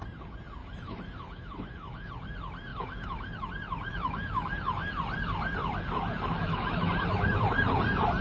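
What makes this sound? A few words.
police siren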